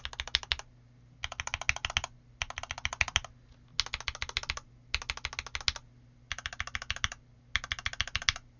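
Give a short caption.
Mechanical keyboard typing on an MK80 Max with Gateron Milky Yellow Pro linear switches and dye-sub PBT Cherry-profile keycaps.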